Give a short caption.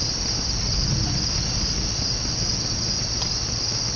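Night insect chorus: crickets trilling steadily in a high, continuous band.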